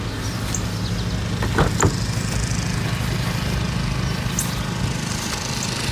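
Car door being opened by hand: two sharp latch clicks a quarter-second apart about one and a half seconds in, over a steady low rumble.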